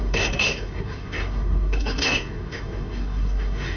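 Kitchen utensils and cookware clattering and clinking in two short bursts, the first about half a second in and the second just after two seconds in.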